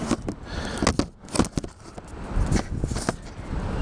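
Handling noise of a camera being set down and adjusted on a hard surface: a string of knocks, clicks and scrapes, the loudest a little after a second in.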